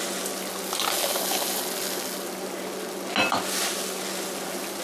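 Eggnog ladled into a drinking glass: a soft splash of liquid, then two quick clinks of the metal ladle against glass about three and a half seconds in, each with a short glassy ring.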